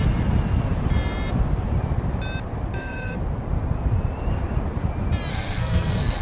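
A flight variometer beeping: a short tone about a second in, two quicker higher beeps around the third second, then a longer tone that wavers in pitch near the end. Under it, steady wind rushing over the microphone from the airflow in flight.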